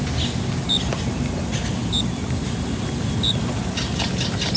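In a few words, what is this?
bird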